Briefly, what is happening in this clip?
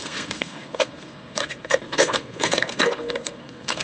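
Scattered light metallic clicks and taps of a hex key and hands working on a mountain bike's Shimano Altus front derailleur.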